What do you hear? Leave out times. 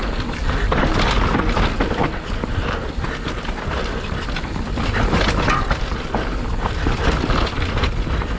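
Mountain bike riding fast down a rough dirt trail, heard from a camera on the rider: wind buffets the microphone over the hiss of the tyres, and the bike's chain and frame rattle over the bumps.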